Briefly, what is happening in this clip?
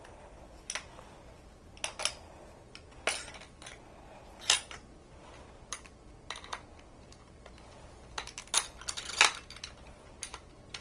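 Aluminium underarm crutch being adjusted by hand: irregular light metallic clicks and taps as the handgrip's wing nut and through-bolt are worked loose and the grip is moved to another hole.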